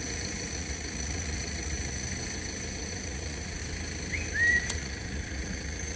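Car engine idling steadily, a low even rumble, with a brief chirp and a sharp click about four and a half seconds in.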